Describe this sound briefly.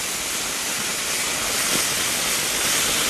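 Two ground fireworks fountains burning side by side, giving a loud, dense crackling hiss of sparks.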